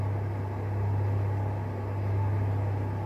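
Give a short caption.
Steady hum of a room heater running: a constant low drone with an even hiss over it, gently rising and falling in level.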